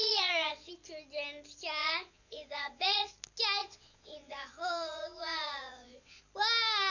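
A young girl singing alone without accompaniment, in short phrases broken by brief pauses, then two long notes that slide down in pitch in the second half.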